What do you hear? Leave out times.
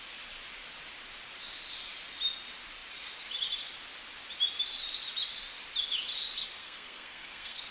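Birds chirping: many short, high calls and quick trills, some overlapping, over a faint steady hiss.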